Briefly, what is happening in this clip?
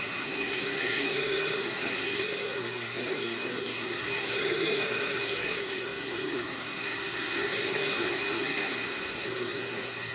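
Upright vacuum cleaner running steadily as it is pushed over carpet, its motor holding a steady whine with the level swelling and easing a little.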